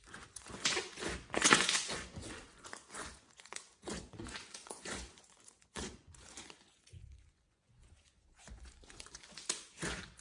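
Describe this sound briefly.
Hands stretching, squeezing and pressing a large lump of glossy slime, making wet squishing and crackling sounds as the air pockets burst. It comes in three spells with short pauses between them.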